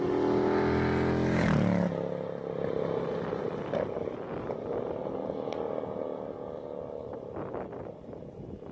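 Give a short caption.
Morgan 3 Wheeler driving past at speed.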